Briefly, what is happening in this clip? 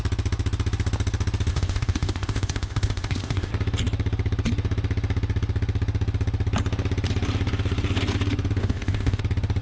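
Four-wheeler (ATV) engine idling steadily with a low, even hum.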